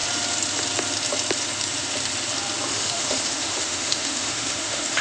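Sliced shallots and onions sizzling steadily in hot oil in a wide metal pan, with a few faint crackles.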